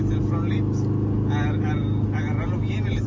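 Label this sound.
car interior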